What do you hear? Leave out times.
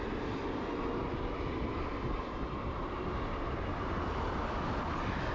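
Juiced HyperScrambler 2 electric motor whining under way, its pitch rising and falling with speed, under heavy wind noise on the microphone.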